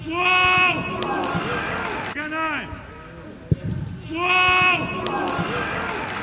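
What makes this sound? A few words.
shouting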